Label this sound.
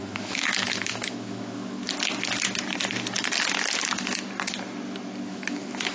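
plastic bag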